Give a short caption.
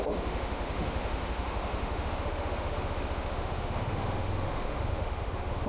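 Yamaha XTZ 150's single-cylinder four-stroke engine running while the bike rides along, its faint pitch wandering up and down with the throttle, under heavy wind rumble on the rider's microphone.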